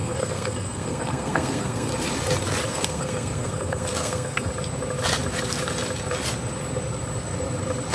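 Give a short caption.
Dry leaves rustling and crackling in short, irregular bursts on the forest floor as a macaque shifts about, over a constant faint high whine.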